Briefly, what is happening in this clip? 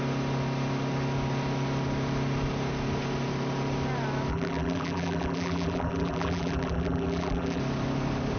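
Motorboat engine running at a steady cruising speed with a constant drone, with water rushing past the hull and wind noise.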